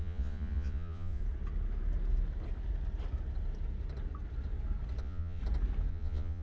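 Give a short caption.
Off-road vehicle moving over a rough track: a steady low engine and tyre rumble with scattered clicks and knocks.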